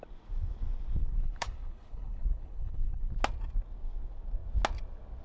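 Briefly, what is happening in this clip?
Hatchet splitting firewood into kindling on a wooden chopping block.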